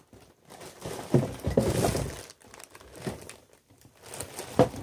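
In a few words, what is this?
plastic bag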